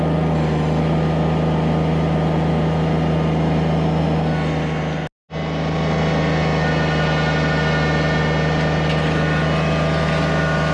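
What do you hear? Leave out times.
A few light clicks and knocks.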